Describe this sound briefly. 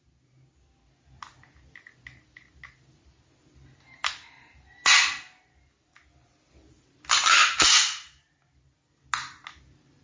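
The action of a WE G34 Gen 4 gas blowback airsoft pistol being worked by hand, giving sharp metallic clacks.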